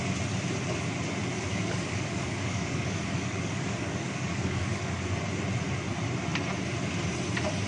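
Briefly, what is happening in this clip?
Kitchen range hood extractor fan running with a steady, even noise, a bit noisy.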